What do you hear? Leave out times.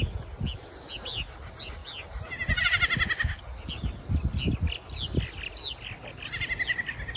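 Baby goats bleating: five high, quavering bleats spread out with long gaps between them. Small birds chirp steadily in the background.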